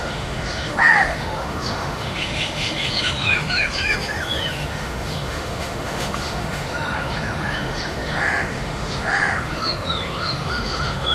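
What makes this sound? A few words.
peacock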